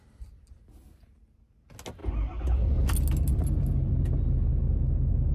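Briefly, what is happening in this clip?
Keys jangling in the ignition.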